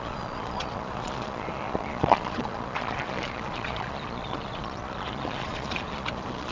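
Steady hiss of rain with scattered small splashes from a hooked bass thrashing at the surface close to the bank, the loudest about two seconds in.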